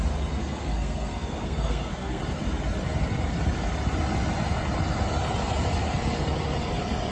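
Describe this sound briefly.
Diesel engine of a parked fire engine running, a steady low rumble heard close up.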